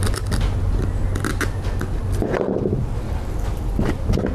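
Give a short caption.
Utility knife cutting and tearing away the fibrous white filler inside a stripped shore power cable: scattered short clicks and rasps.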